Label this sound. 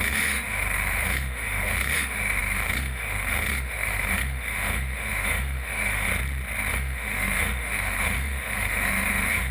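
go-kart engine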